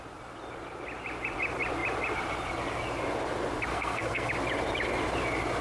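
Outdoor background ambience: short high chirps in quick runs of five or six, twice, with a few more near the end, over a soft hiss that swells from about a second in.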